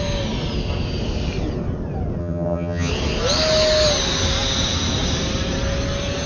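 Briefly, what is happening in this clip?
Electric motor of a 3D-printed Mirage 2000 RC jet whining high overhead.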